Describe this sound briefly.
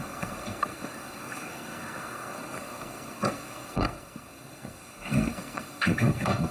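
Neoprene band saw tire, softened in hot water, being stretched by hand onto a metal band saw wheel.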